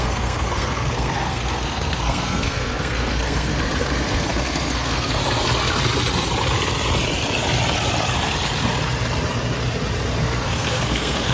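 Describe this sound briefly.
Steady rush of water from a koi pond's barrel-filter system, with a low pump hum underneath.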